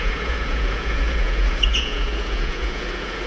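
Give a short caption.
Electric go-kart motor whining, its pitch rising and falling as the kart speeds up along the straights and slows for the corners, over a steady low rumble. A few brief high squeaks cut in now and then.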